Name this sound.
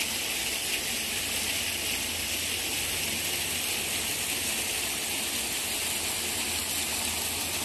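machinery hum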